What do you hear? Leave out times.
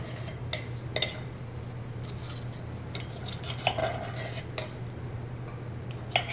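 Knife and fork cutting a cooked chicken tender on a plate, with a few scattered sharp clinks and scrapes of the cutlery against the plate over a faint steady low hum.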